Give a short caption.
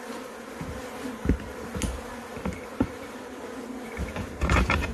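Honeybees buzzing in a crowded 3D-printed plastic hive, a steady hum, with many short sharp clicks and knocks scattered throughout.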